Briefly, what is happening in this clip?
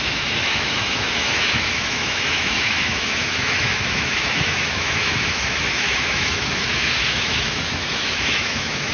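Steady rushing hiss of grain pouring from a port terminal's loading spout into the river, with an uneven low rumble underneath.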